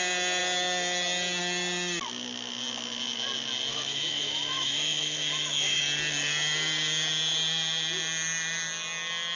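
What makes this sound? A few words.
model airplane engine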